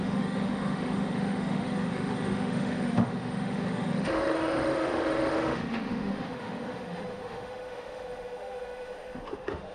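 Bridgeport milling machine running with a drill in the spindle, a click just before three and a half seconds in and a louder, rougher stretch just after. About five and a half seconds in it is switched off at its stop button and the motor and spindle run down, leaving a quieter hum.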